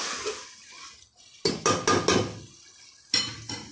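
Metal ladle scraping and knocking against the sides of an aluminium cooking pot while stirring mutton and spices: a scrape at the start, four quick knocks about one and a half seconds in, and one more ringing knock near the end.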